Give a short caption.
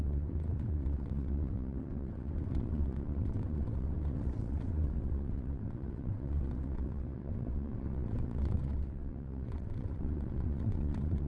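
Car driving, heard from inside the cabin.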